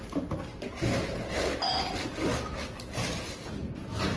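Small items and packaging being handled while unpacking a gift parcel: scattered light clinks and clicks, with one sharper clink a little under two seconds in.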